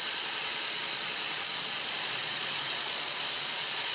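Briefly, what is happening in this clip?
Cuttronix CM-10S3 3 kW single-phase core drill motor running steadily under load, turning a 200 mm core bit as it drills. A constant high-pitched motor whine and hiss.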